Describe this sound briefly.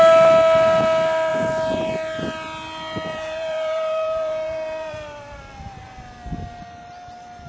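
Radio-controlled flying boat's motor and propeller whining as it runs on the water.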